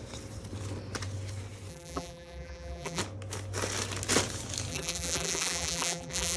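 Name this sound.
plastic bag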